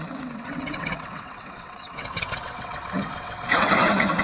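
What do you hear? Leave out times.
Diesel tractor engine running under load as the tractor's reaper cuts standing wheat.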